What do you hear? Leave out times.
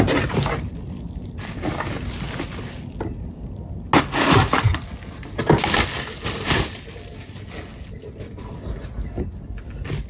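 Packaging being handled while a cardboard box is unpacked: bubble wrap crinkling and cardboard rustling in irregular bursts, with a few sharp clicks and tearing sounds.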